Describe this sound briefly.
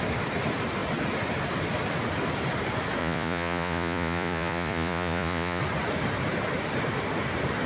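Steady rushing of a muddy river in flood, a constant even wash of floodwater noise.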